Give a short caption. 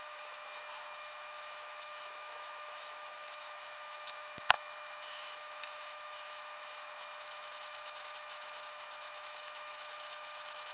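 Fast scratching and rubbing of a pencil and a chisel-tip marker on grid paper over a steady high hum.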